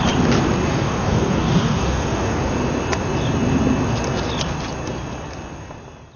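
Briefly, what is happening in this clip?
Insects trilling steadily in a high, unbroken tone.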